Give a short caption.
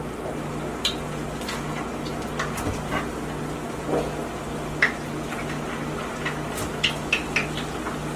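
Frozen churros frying in about two inches of hot oil in a cast-iron skillet: a steady sizzle with scattered sharp pops and crackles.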